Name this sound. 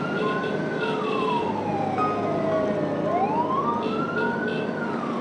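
siren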